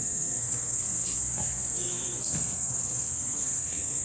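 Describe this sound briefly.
Crickets trilling steadily in one high, continuous note.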